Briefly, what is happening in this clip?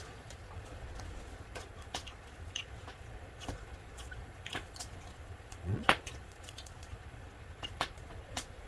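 Wood fire crackling faintly, with sparse sharp pops and clicks at irregular times over a low steady rumble.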